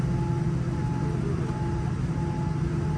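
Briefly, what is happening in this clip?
Cabin noise inside a Boeing 787-10 airliner: a steady low drone from the engines and air system.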